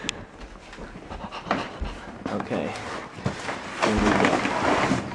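A man breathing hard and straining as he carries a heavy cardboard box, with a longer, louder effortful breath about three and a half seconds in. A few small knocks from the box are handled along the way.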